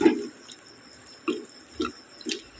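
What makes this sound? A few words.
cooking food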